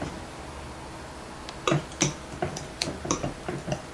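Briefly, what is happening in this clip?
Wire whisk stirring thick cake batter gently in a glass bowl to work in baking powder.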